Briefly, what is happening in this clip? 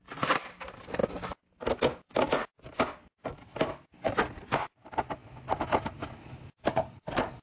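Clicks, taps and knocks of plastic bins, lids and containers being handled and set down on a countertop.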